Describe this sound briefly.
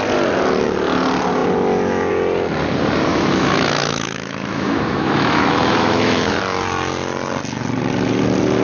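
Motorcycles, mostly big cruiser and touring bikes, riding past in a steady stream, their engines swelling and fading as each group goes by.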